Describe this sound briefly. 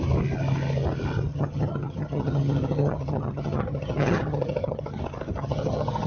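Small two-bladed helicopter running on and just above a helipad.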